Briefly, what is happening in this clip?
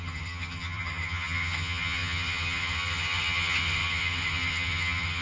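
Truck on the move: a deep rumble with wind buffeting the truck-mounted camera's microphone, over a faint engine hum that rises and falls.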